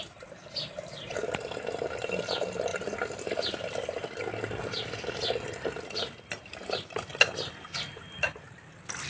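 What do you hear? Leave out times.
A few light knocks as cauliflower florets drop into a wicker basket.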